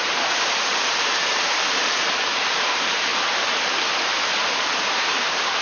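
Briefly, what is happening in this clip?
Steady rushing noise, even and unbroken, with no parrot calls standing out.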